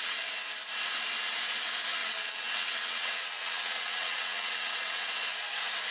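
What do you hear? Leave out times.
Table saw running with a quarter-inch blade, cutting cross grooves into a mahogany workpiece pushed through on a crosscut sled.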